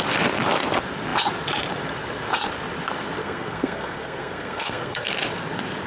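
Knife scraped hard down a brand-new ferrocerium rod, a string of quick sharp rasps at uneven intervals, throwing sparks into a dry-grass tinder nest to light it.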